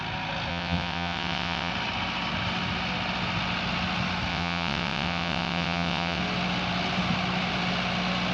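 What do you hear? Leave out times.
Farm tractor's diesel engine running steadily under load while it drives a rotavator tilling the soil, growing a little louder as the tractor comes closer.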